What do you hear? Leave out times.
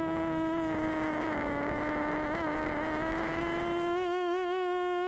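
FPV quadcopter's electric motors and propellers whining at a steady pitch, picked up by its onboard camera.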